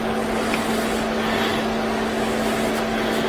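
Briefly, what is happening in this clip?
Steady low electrical hum under a faint hiss.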